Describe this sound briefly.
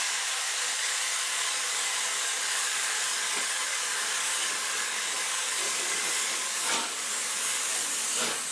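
USATC S160 2-8-0 steam locomotive starting a passenger train, with a steady hiss of steam from the open cylinder drain cocks.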